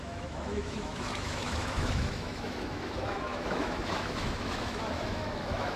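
Steady splashing and churning of pool water from a young swimmer's arm strokes and flipper-driven dolphin kick as she swims butterfly, with some wind rumble on the microphone.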